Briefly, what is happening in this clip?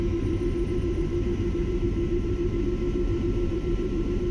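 Bell LongRanger II helicopter's turbine engine and rotor running on the ground, heard from inside the cockpit: a steady whine over a low rumble.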